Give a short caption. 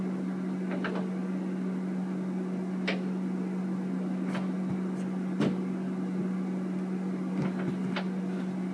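A steady low hum of one unchanging pitch, with a few faint scattered clicks and knocks.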